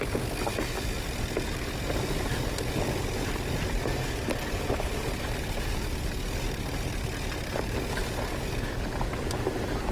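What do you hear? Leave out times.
Fat bike rolling over a dirt trail, heard from a camera mounted on its handlebars: a steady low rumble with small clicks and rattles.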